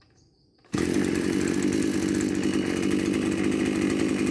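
Maruyama BIG M KC230RS-1 brush cutter's 23cc two-stroke engine starting abruptly about a second in and running loud and steady.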